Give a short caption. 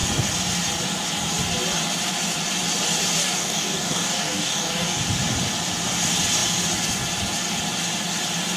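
A steam locomotive standing at rest, simmering with a steady hiss of escaping steam.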